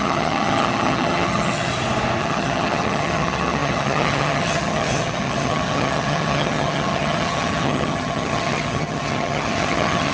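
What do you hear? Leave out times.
Euro Cargo Rail Class 247 (Class 66) diesel locomotive working hard as it pulls a tanker train away, its EMD two-stroke V12 running steadily under heavy load.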